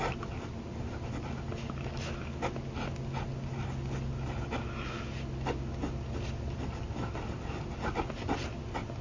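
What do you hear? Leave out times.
Fine steel #8 nib of a Jinhao X159 fountain pen scratching faintly across grid paper in short, irregular strokes as words and zigzag test lines are written. A steady low hum runs underneath.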